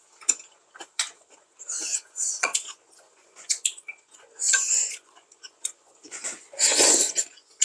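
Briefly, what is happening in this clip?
Two people eating dumpling hot pot: chopsticks and spoons clicking against bowls and a steel pot, with slurps of hot broth and chewing between the clicks.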